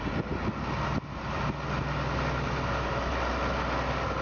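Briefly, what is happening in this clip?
The diesel engine of a 2004 New Holland TS115A tractor, running steadily up close.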